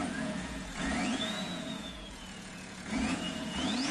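BMW M57 3.0-litre twin-turbo straight-six diesel blipped several times from idle. Each rev brings in a turbo whistle that climbs quickly and then slowly falls away, the second climbing higher than the first.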